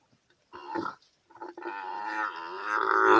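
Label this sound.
camel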